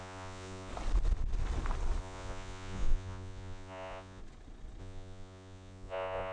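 Wind buffeting the microphone in heavy low rumbles. A short burst of air-band radio voice comes about three and a half seconds in, and radio chatter starts again near the end.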